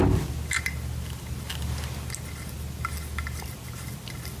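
Small metal screws being handled and set into the aluminium body of a 200-4R transmission front pump: a sharper click or knock just after the start, another soon after, then scattered faint ticks.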